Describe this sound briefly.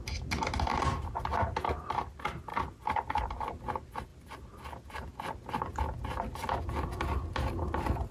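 Quick runs of small clicks and scrapes as screws are turned into the plastic chassis of a Traxxas Rally RC car by hand.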